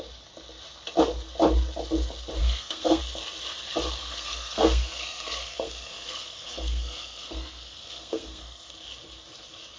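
Chopped onion, tomato and capsicum sizzling in oil in a kadhai while a wooden spatula stirs them, with scattered scrapes and knocks of the spatula against the pan. The sizzle eases toward the end.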